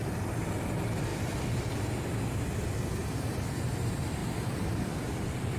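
Steady low rumble of city traffic in the open air.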